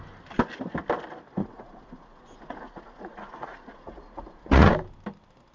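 A few short knocks and bumps, then one heavy thump about four and a half seconds in, the loudest sound.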